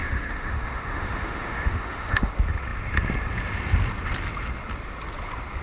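Small sea waves sloshing and lapping around a camera held at the water's surface, with wind buffeting the microphone in a low rumble. A couple of sharp splashes strike about two and a half and three seconds in.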